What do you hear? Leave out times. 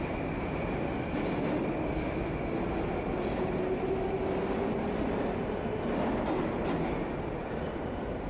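Oka metro train pulling into the station and braking to a stop, its running rumble loud.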